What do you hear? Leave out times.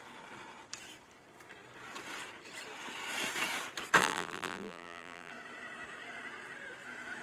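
Electric drive motors of RC rock crawlers whining as the trucks climb over rocks and dirt.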